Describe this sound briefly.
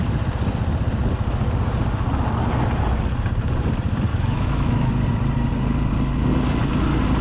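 Small motorcycle engine running as the bike rides along a gravel road, heard from the rider's seat.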